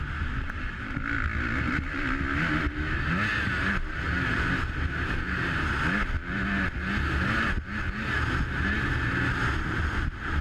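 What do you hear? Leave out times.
Motocross bike engine at race pace, its revs rising and falling as the rider accelerates and shifts. Frequent short knocks from the bike crossing the bumpy dirt track run through it.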